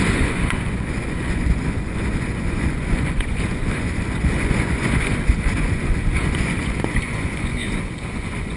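Small choppy waves lapping and sloshing around a camera held at the sea surface, with wind noise on the microphone. A single sharp click about half a second in.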